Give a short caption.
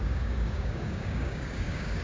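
Steady low outdoor rumble of background noise.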